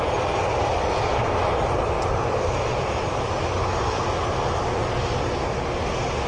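Airbus A321 airliner's jet engines running as the aircraft moves past: a steady rush of engine noise that slowly fades.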